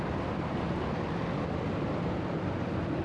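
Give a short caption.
Strong wind buffeting the microphone over choppy water lapping against an inflatable kayak, a steady rushing noise throughout.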